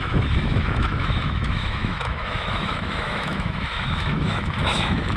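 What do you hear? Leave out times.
Wind rushing over an action camera's microphone as a mountain bike descends a dry dirt trail, mixed with the tyres rolling and skidding over the dirt.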